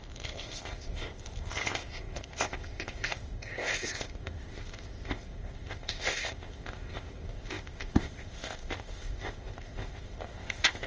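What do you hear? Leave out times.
Close-miked biting and chewing of a fried chicken sandwich.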